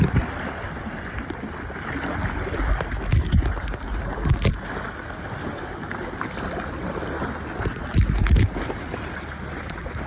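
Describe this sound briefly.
Steady rush of water and wind around an inflatable kayak on open water, broken by a few dull low thumps at irregular intervals.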